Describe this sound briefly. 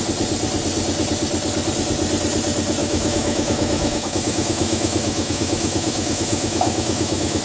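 Air compressor running steadily, with a constant high hiss of compressed air through the paint spray gun.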